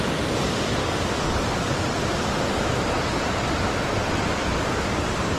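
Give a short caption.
Steady rush of heavy running water, swollen by the rain.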